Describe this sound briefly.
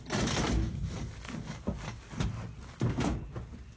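Foil-jacketed insulated duct being forced over the sheet-metal flanges on top of an air handler: crinkling and rustling of the foil with irregular bumps and knocks against the metal.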